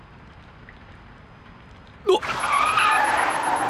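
Car brakes slammed on, tyres screeching on the road for about two seconds in an emergency stop, starting a little over two seconds in with a short startled cry. Before it there is only a quiet steady hiss of rain.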